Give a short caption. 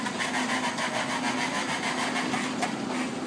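Kiddie motorcycle carousel ride running as it turns: a steady machine hum with rattling and clatter from the ride.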